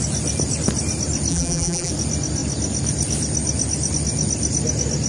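Insects chirring in a steady, rapid even pulse, with a second thin, high steady tone that stops about five seconds in, over faint low background noise.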